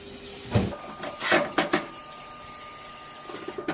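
Work on a clothes dryer's rear panel as its screws are refitted: a thump, then a few short sharp clattering bursts and, near the end, a run of small clicks and a sharp knock.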